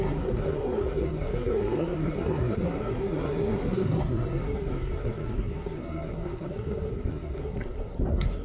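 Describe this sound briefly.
Yamaha NMAX 155 scooter under way, its engine running beneath heavy wind rumble on the camera mic.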